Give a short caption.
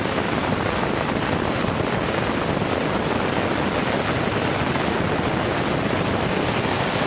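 Steady wind rush over the microphone of a camera on a BMW S1000XR motorcycle being ridden, blended with engine and road noise; no distinct engine note stands out.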